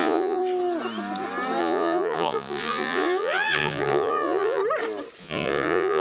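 A chorus of spotted hyenas calling over one another, with many overlapping whoops, giggles and yelps that glide up and down in pitch, mixed with a lioness's rough snarls as the hyenas mob her on her kill. The calling dips briefly about five seconds in.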